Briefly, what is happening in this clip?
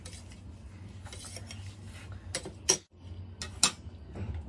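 Metal cutlery scraping and tapping on a steel plate as the last noodles are gathered up, many small clinks over a steady low hum.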